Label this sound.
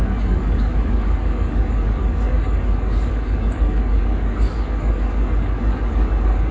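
vehicle interior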